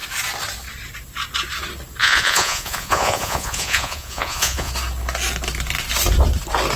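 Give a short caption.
Pages of a large hardback art book being turned by hand one after another: paper swishing and rustling, with an occasional sharp tap as a page is caught or lands.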